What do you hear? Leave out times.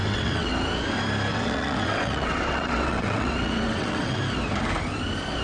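Cordless power tool cutting through a four-inch bulkhead fitting on a tank stand. It runs steadily with a whine that wavers in pitch as the blade bites.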